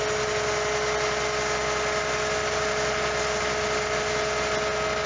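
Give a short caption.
Bucket truck's Cummins ISC diesel engine running steadily to power the boom's hydraulics as the Hi-Ranger boom lifts the bucket.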